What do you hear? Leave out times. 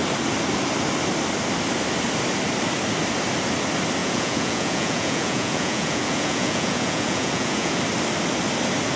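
A 120-foot waterfall pouring, a steady, even rush of falling water with no change throughout.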